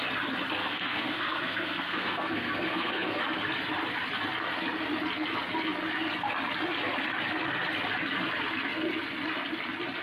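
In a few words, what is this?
aquarium bubbler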